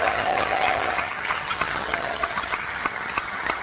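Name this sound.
applause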